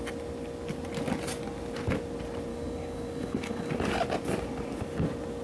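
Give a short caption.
Cardboard shoebox being handled and turned over in the hands.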